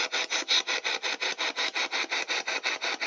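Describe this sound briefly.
Handheld spirit box radio sweeping rapidly through stations: a fast, even chop of radio static.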